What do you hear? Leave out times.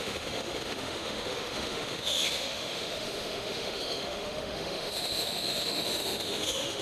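Go-kart engine running hard, its note rising and falling with speed.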